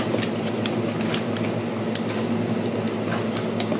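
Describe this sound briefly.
A person chewing a mouthful of hamburger, with soft irregular mouth clicks and smacks over a faint steady hum.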